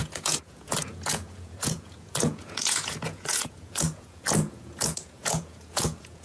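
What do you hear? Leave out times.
Hands pressing and kneading a large tub of soft, fluffy slime, giving dense crackling and sharp popping clicks.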